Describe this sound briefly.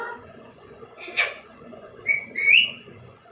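Alexandrine parakeets calling.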